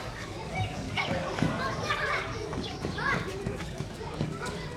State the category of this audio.
Soundscapes > Other